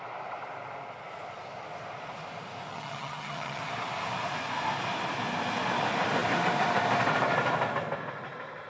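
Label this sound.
train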